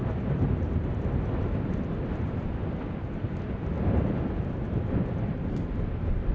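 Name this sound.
volcano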